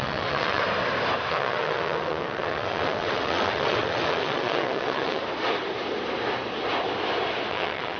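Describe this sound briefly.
Boeing 767-300ER airliner flying low past on final approach, its twin turbofans making a loud, steady jet roar.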